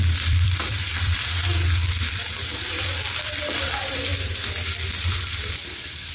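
Diced potatoes, green peas and onion sizzling in oil in a frying pan while a silicone spatula stirs them, with short scrapes against the pan. The sizzle eases a little near the end.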